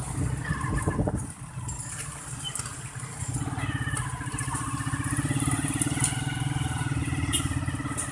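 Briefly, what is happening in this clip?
Motorcycle engine of a tricycle running under way, a steady low drone whose pitch rises and falls slowly a few times as the throttle opens and eases.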